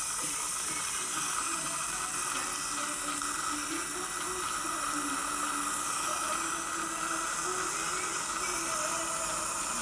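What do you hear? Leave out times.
Dental suction running through a saliva ejector mouthpiece in the patient's mouth: a steady hiss, with a faint steady high tone.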